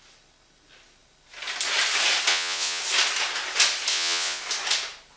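Newspaper pages rustling and crackling as a large sheet is turned and straightened, starting about one and a half seconds in and lasting about three and a half seconds.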